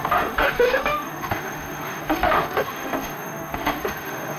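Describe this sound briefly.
Kitchen clatter.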